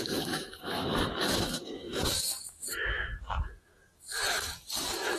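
Footsteps crunching unevenly over rough ground, with a short pause about four seconds in.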